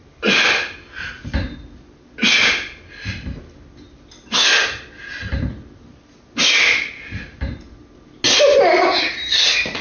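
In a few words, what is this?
breathing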